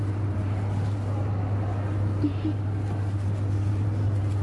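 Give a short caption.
Steady low hum with a faint hiss of background noise, unchanging throughout.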